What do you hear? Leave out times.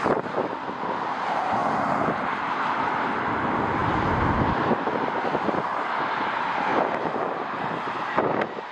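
Jet airliner engine noise, swelling and easing, with gusting wind buffeting the microphone.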